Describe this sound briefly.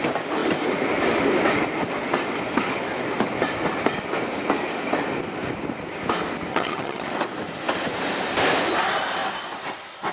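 Steam locomotive working hard at the head of a train.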